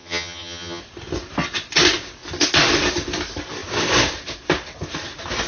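Shipping packaging being handled and opened by hand: rustling, crinkling and small taps, with two sharper snaps about two seconds in and a little later.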